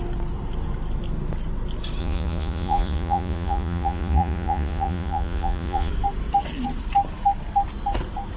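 A car's cabin beeper sounding a regular series of short, single-pitch beeps, about three a second and slightly quickening, starting about two and a half seconds in and stopping just before the end, over the low rumble of the car's engine and tyres.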